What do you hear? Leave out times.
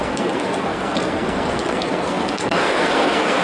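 Rushing floodwater.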